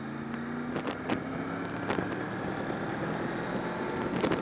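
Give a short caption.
Honda VFR750's V4 engine running at road speed, with heavy wind buffeting on the microphone.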